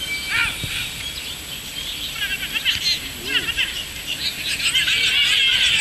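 Birds chirping in quick, repeated calls over open-air background noise, busiest in the middle and toward the end.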